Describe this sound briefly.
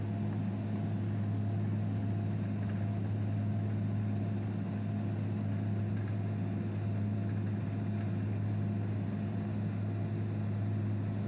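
Airliner cabin noise while taxiing after landing: the engines' steady low drone with a strong low hum.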